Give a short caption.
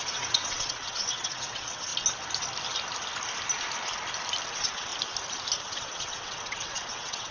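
Water running down a chain of copper rain chain cups, splashing steadily with many small drops ticking.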